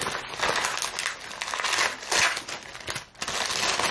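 A parcel's packaging being handled and opened by hand, crinkling, crumpling and tearing, with a short lull about three seconds in.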